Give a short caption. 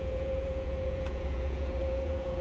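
Airport apron machinery running: a steady low rumble under a constant mid-pitched whine.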